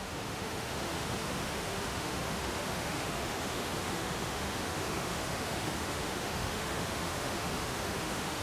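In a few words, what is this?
waterfall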